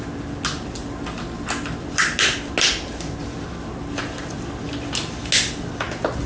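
Cooked lobster shell being cracked and pulled apart by gloved hands: a series of sharp cracks and snaps, loudest about two and five and a half seconds in.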